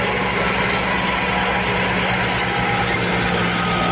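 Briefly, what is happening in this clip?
Tractor and truck diesel engines running steadily under heavy load as the tractor tows the loaded truck out of deep sand, the truck's rear wheels spinning in the gravel.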